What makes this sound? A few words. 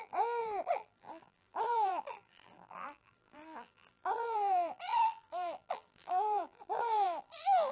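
baby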